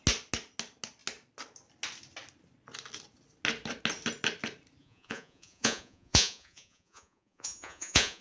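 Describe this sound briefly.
Flintknapping: a striking tool hitting the edge of a Georgetown flint biface, giving sharp, irregular clicks as flakes come off, with a few quick runs of light taps.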